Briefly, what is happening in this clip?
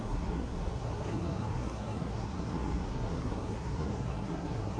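City transit bus running: a steady drone of engine and road noise, the engine note swelling and easing now and then.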